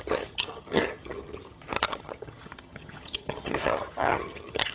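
Eating beef bone marrow: chewing and mouth sounds, mixed with sharp short clicks as a metal spoon scrapes and taps inside a split beef bone.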